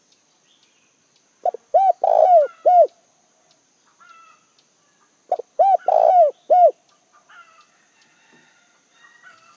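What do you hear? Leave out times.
Spotted dove decoy cooing.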